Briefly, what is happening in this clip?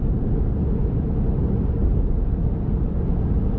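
Steady road noise inside the cab of a 2022 RAM 2500 AEV Prospector XL at about 70 mph on 40-inch Toyo Open Country mud-terrain tires: a low, even rumble with a faint steady hum over it, the tires noticeably loud.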